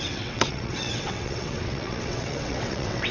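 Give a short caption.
Birds chirping.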